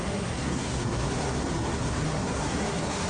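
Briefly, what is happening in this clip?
Ocean surf breaking and washing up the sand: a steady rushing hiss.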